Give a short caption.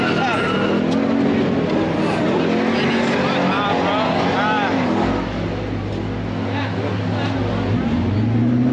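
Car tyres squealing in a long burnout, with the engine running underneath and a crowd shouting.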